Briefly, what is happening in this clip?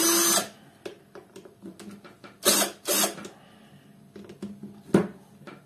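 Cordless drill-driver backing out the tightly fastened screws of an angle grinder's gearbox cover.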